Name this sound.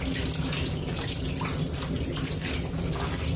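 water spray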